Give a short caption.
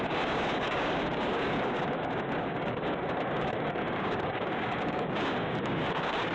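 Rebel Yell wooden roller coaster train running at speed along its wooden track, its steady rumble mixed with loud wind buffeting the microphone.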